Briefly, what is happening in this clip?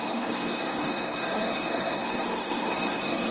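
Spindle of a home-built CNC router mill running steadily with a high whine while its bit cuts lettering into EPS foam; the hiss swells briefly a few times.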